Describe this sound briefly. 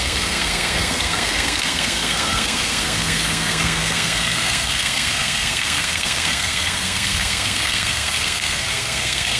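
Pond fountain spraying: a steady hiss and patter of water jets falling back onto the pond surface, with a low steady hum underneath.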